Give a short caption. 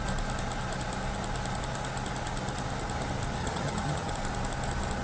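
Steady low electrical hum and hiss of the recording setup, with a faint, fast, even ticking running through it.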